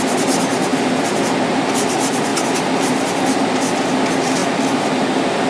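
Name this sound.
room hum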